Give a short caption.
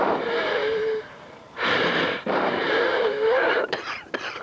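Labored, wheezing human breathing with a thin whistling note in the breaths.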